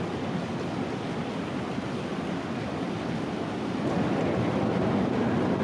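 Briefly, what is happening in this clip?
Bombardier Flexity Outlook low-floor tram rolling past on its rails.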